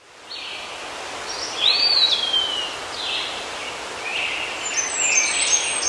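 Birds calling: a series of high chirps and whistles, one rising and then sliding down about two seconds in, over a faint steady background hiss.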